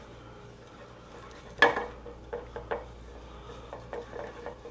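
A six-cup metal muffin pan being handled on a cutting board: one sharp clunk about two seconds in, then a few lighter taps and knocks.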